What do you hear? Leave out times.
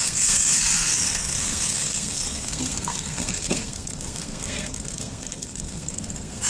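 Rice batter for chitoi pitha sizzling as it goes into a hot, oiled pan.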